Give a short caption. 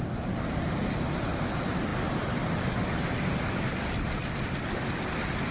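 Ocean surf rushing and breaking around a wading angler, a steady loud wash of water with wind buffeting the microphone.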